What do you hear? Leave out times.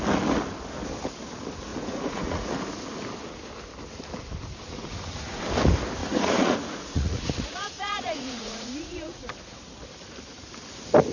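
Skis sliding and scraping over packed snow.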